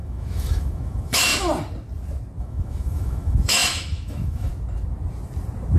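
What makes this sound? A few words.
barbell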